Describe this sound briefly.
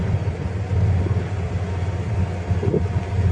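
A 2001 Dodge Ram 1500's 3.9-litre V6 petrol engine idling with a steady low hum.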